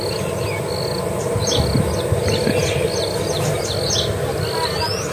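Outdoor ambience by a weedy pond: short high chirps repeating about once or twice a second over a steady low background hum, with a few faint handling rustles about two seconds in.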